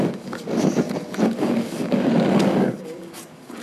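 Close rustling and clicking handling noise at a desk, a busy run of scraping and ticks that dies down about three seconds in.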